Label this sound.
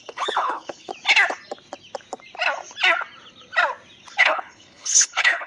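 francolin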